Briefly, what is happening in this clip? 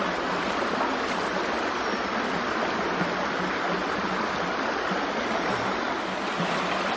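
Shallow stream running over stones and a brushwood barrier, a constant, even rush of water.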